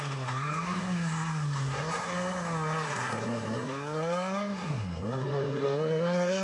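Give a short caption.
Peugeot 106 rally car's four-cylinder engine driven hard, the revs climbing and falling over and over through gear changes and lifts.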